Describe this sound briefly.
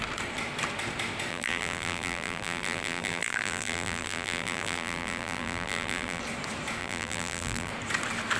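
A small cardboard box and its packaging handled by hand: scattered clicks, taps and rustles.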